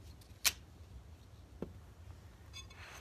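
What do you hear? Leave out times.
Small plastic food packets pulled apart by hand: a few sharp snaps.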